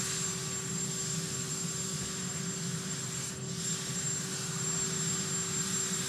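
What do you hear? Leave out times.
Marine One presidential helicopter running on the ground: a steady turbine whine and engine noise.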